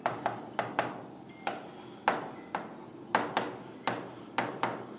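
Pen stylus tapping and clicking against the glass of an interactive display while numbers are handwritten on it. The taps are sharp and irregular, a few each second.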